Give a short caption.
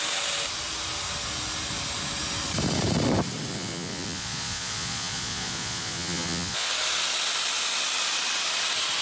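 Angle grinder with an abrasive disc grinding rust off the steel blade of a kukri: a steady hiss of abrasive on metal over the grinder motor's faint whine.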